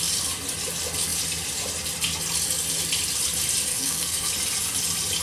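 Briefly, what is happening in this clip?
Shower water running steadily, an even hiss of spray.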